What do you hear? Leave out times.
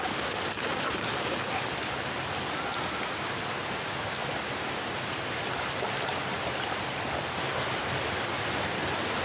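Outdoor ambience of running water from a spring-fed stream, a steady rushing hiss.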